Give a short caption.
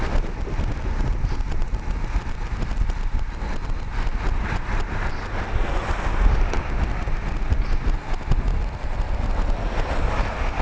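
Steady wind rush and low buffeting on a bike-mounted camera's microphone as a road bike rides at speed in a group.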